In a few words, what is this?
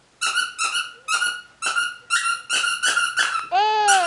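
squeaky toy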